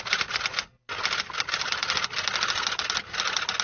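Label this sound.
typing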